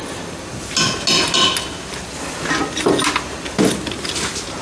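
Metal clinks and light taps as a short bent steel injector pipe and its union nut are handled and fitted onto the fuel pump's delivery valve holder, a few sharp ringing clicks in two small clusters.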